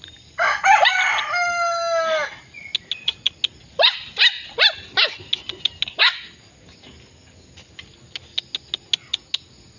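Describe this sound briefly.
Husky puppies in a wire crate.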